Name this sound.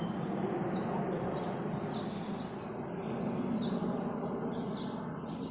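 birds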